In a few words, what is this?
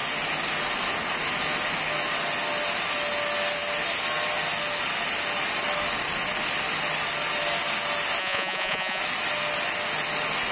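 angle grinder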